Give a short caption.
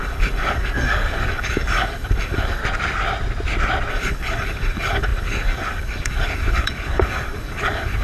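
Cyclist breathing hard while pedalling, over a steady rumble of wind and tyres on the road.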